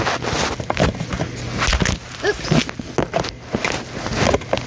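Handling noise from a phone camera being picked up and moved: irregular knocks, bumps and rubbing rustles, with no steady rhythm.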